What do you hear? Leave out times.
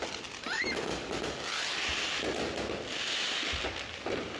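Many aerial fireworks going off overhead at once: a dense, unbroken barrage of bangs and crackling.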